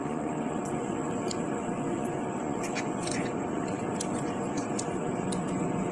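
Small twig campfire crackling faintly: sparse soft ticks and pops over a steady background hiss.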